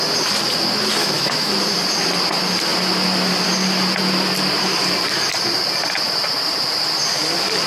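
Steady high-pitched drone of a forest insect chorus, with a few faint sharp clicks scattered through it.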